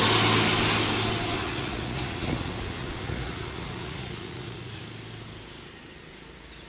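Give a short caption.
Hino truck hauling a container.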